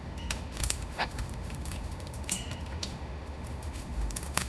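Sun conure biting and crunching a peanut in the shell with its beak, close-miked: sharp, irregular cracks and crunches of the shell.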